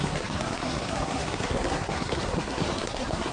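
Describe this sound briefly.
Steady rain falling on a tent: a dense, even patter of drops that holds the same level throughout.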